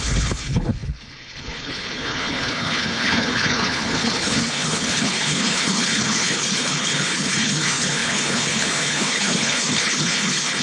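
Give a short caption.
Silicon carbide sharpening stone being lapped flat on a glass plate with abrasive slurry: a steady, gritty grinding rasp as the stone is rubbed back and forth and around.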